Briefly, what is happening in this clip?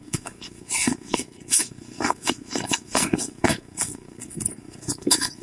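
Topps baseball trading cards being handled and sorted by hand: a quick, irregular run of clicks and scrapes of card stock sliding and tapping.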